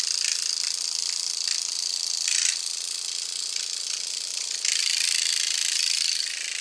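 Derminator 2 microneedling pen running against the skin with a steady, high-pitched motor whir. It grows louder about four and a half seconds in and cuts off at the end.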